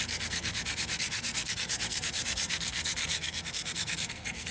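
Gloved hand rubbing a garlic and curry spice rub into a raw leg of lamb on a wooden cutting board: a steady, fast, even rubbing.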